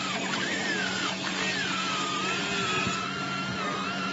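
Wood lathe running: a steady motor hum under a high, wavering tone and hiss as a turning tool cuts the spinning wood.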